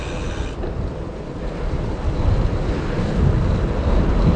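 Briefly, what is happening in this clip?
Wind buffeting the microphone, with road rumble from a moving bicycle.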